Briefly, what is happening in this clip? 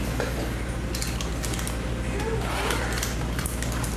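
Clear plastic shrink wrap crinkling as it is peeled off a cardboard trading-card hanger box.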